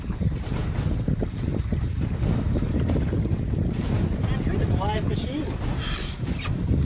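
Wind buffeting the microphone on a small boat out on open water, a steady low rumble, with faint voices in the background and a short hiss about five and a half seconds in.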